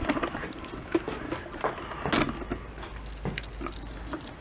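Handling noises as a flat TV panel is turned over and handled: scattered light clicks, taps and rubs, with one louder knock about two and a half seconds in.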